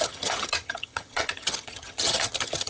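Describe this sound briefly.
Irregular crinkling and rustling of a plastic bag and disposable gloves as bread is pulled apart. Under it, a spatula scrapes as it stirs thick dip in a bowl.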